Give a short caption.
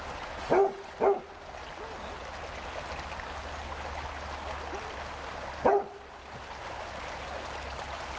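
Basset hound barking.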